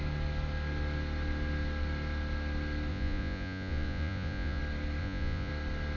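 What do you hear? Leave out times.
Speedboat engine running steadily at cruising speed, heard loud and close from aboard the boat, with a steady low hum and a regular pulsing throb.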